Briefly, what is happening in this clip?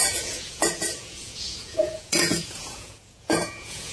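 A stainless-steel bowl and a steel mixer-grinder jar clinking and knocking against each other as cooked rice is handled into the jar: about a dozen separate knocks.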